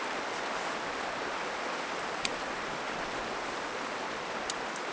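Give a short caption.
River rapids rushing steadily, with a few sharp clicks and taps from handling camping gear.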